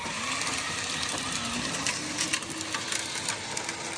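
Power Wheels ride-on toy vehicles pulling away, their electric motors and gearboxes whining. The whine rises in pitch over the first couple of seconds, then holds steady over a rough noise with scattered clicks.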